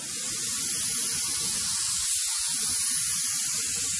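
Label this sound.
spray gun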